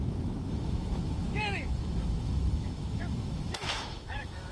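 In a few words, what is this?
gunshot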